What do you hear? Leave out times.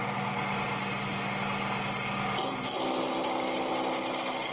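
Wood lathe running with a steady motor hum while a homemade carbide-tipped turning tool cuts the spinning wood stock.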